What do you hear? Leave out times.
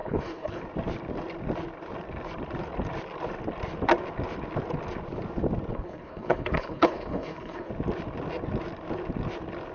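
Mountain bike riding over a bumpy dirt singletrack, heard from a camera mounted on the bike: steady rattling and clattering of the bike and tyres over the trail, with wind on the microphone. Sharper knocks come now and then as the bike hits bumps.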